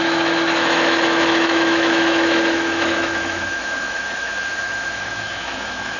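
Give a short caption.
Milling machine spindle running and an end mill cutting metal: a steady high whine over a hiss of cutting noise.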